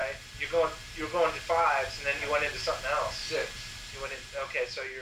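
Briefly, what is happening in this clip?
A man talking on an old lo-fi lesson recording, with a steady low hum under the voice.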